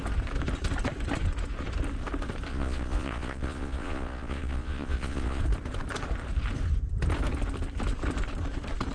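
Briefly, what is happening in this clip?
A vehicle on the move, its engine running steadily under a heavy low rumble, with scattered short knocks and rattles.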